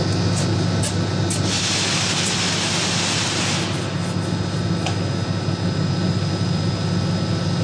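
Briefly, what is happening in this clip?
Laser cutting machine with a Raytools cutting head running with a steady hum.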